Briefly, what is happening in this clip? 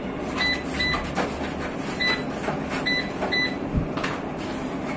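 Split air conditioner's indoor unit, with a universal replacement control board, beeping to acknowledge remote-control button presses as the temperature setting is lowered.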